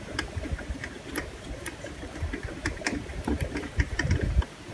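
BMX bike's chain drivetrain ticking in scattered clicks as the pedal crank is turned by hand while the chain is being oiled.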